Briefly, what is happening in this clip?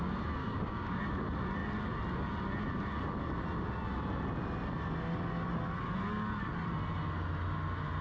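2001 Polaris RMK 700 snowmobile's two-stroke engine, which has no power valves, running hard under throttle, its pitch wavering up and down.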